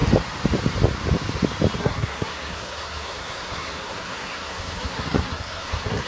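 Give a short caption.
Waratah electric train pulling away.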